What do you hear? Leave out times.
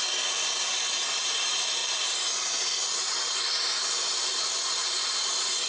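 Brazing torch flame hissing steadily while it heats a copper line joint on an air-conditioner A coil for silver soldering.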